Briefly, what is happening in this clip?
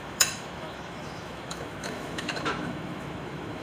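Sparse metallic clicks and clinks from a motorcycle chain breaker tool being worked by hand on a chain master link.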